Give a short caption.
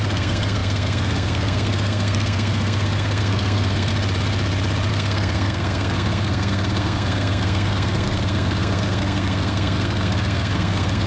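Car engine with its exhaust cut off, running flat out at wide-open throttle on vegetable oil in place of engine oil, a loud, steady racket.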